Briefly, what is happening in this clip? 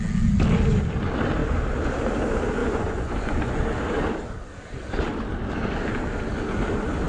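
Wind rushing over the microphone while a Cube Two15 downhill mountain bike on VeeTire Snap WCE tyres rolls fast down a trail, a continuous uneven rumble of tyre and trail noise.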